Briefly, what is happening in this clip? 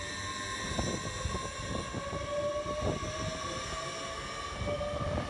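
LNER Class 801 Azuma electric train pulling out and gathering speed past the platform. Its motor whine rises slowly in pitch over a steady rumble, with scattered sharp clicks from the wheels over rail joints.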